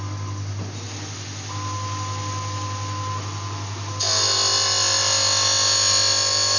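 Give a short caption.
Supore LE-520 auto lens edger starting up: its motor comes on with a steady low hum and a thin whine that drops out and returns.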